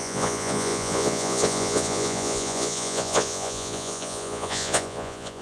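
Hand-cranked apple peeler-corer-slicer being turned: a steady scraping whir as the blade pares the peel and spiral-slices the apple along the threaded shaft, with a few sharp clicks from the mechanism.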